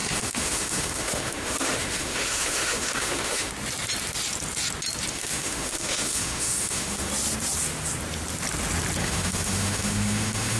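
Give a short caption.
Wood fire crackling and popping in an open fire stand, with irregular sharp snaps over a steady hiss.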